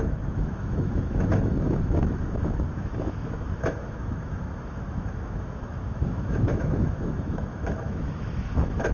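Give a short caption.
Wind rumbling on the microphone over the steady noise of road traffic, with frequent sharp knocks and gusts as the camera is carried.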